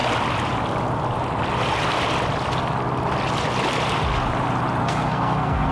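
Small waves lapping and sloshing in shallow sea water at the shoreline, swelling and easing every second or two, with wind on the microphone.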